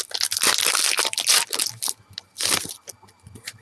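Foil baseball-card pack wrapper crinkling and tearing as it is ripped open and crumpled, in loud crackly bursts through the first two seconds and once more just before three seconds, then a few faint clicks.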